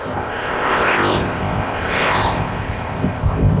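A motorbike riding past close by, its engine growing louder to a peak about a second in and then fading away.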